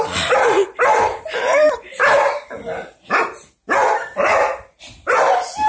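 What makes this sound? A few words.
dog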